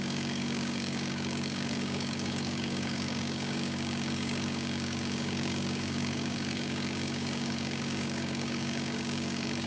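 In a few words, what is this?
boat engine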